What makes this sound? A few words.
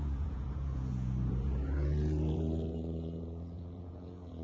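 road traffic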